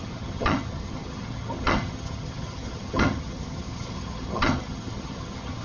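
Single water drops falling in a wet vivarium, five in a row about one every second and a quarter, each a short sharp drip over a steady faint hiss.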